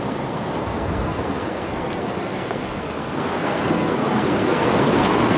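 Ocean surf on a beach: waves breaking and foamy wash running up the sand around the waders' legs, growing louder over the last couple of seconds as a wave washes in.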